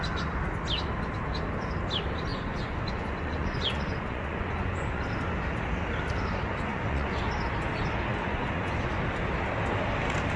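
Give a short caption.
Steady low hum of city ambience.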